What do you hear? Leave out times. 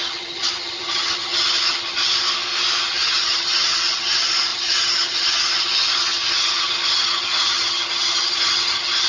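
Manual sandblasting table's blasting head working over a lettered slab: a steady, loud hiss of air and abrasive, with a steady low hum underneath from the machine.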